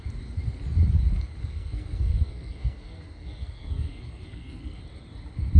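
Wind buffeting the microphone in irregular low gusts, over a faint steady high insect trill.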